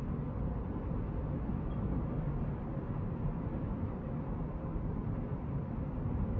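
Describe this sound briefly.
Car driving on a paved road, heard from inside the cabin: a steady low rumble of engine and tyres.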